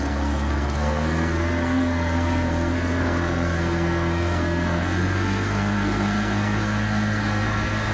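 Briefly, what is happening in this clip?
Johnson outboard motor running at speed, driving a small boat through the water.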